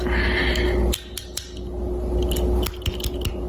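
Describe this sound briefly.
Toy police cars, plastic and diecast, being handled and shifted against each other in a cardboard box: scattered clicks and light scrapes.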